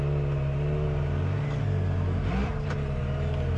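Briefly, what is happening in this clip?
Side-by-side UTV engine running at low, mostly steady revs while crawling over rocks.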